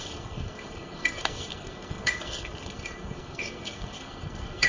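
A spoon clinking and scraping against a bowl as bhelpuri is stirred and tossed: irregular short clinks every half second or so, the loudest near the end.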